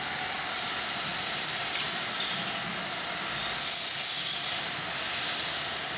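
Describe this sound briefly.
A standing steam locomotive hissing in repeated swelling bursts, its steam venting off while the engine sits.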